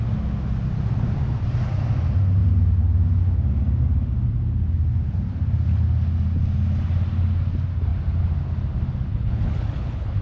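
Wind buffeting the microphone in a steady low rumble, over small sea waves washing onto a pebble beach that swell up a few times.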